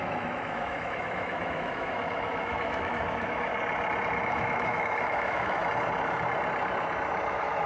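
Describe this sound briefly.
Diesel railcar sound from the decoder and speaker of a Heljan 7mm O gauge model.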